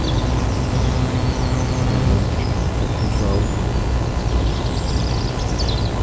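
Outdoor background noise with a few bird chirps near the start and again about four and a half seconds in, over a low steady hum that stops about two seconds in.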